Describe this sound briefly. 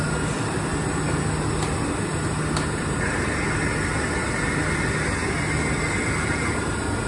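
Stationary Class 377 Electrostar electric multiple unit humming steadily at the platform, with a strong low steady tone under an even background noise.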